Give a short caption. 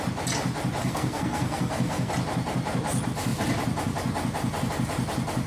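Motor-driven grinder for peanut sauce running steadily, with a fast, even chugging pulse.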